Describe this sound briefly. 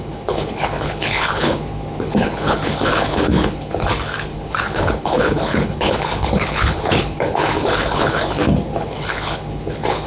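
Wire whisk stirring thick carrot cake batter in a stainless steel mixing bowl: a steady run of light clicks and scrapes as the wires hit the bowl, with several louder knocks.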